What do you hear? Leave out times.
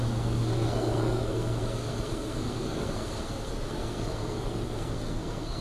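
Kilauea fissure lava fountain erupting: a steady, deep rushing noise of gas and lava jetting out, with a low hum underneath that comes and goes and shifts in pitch.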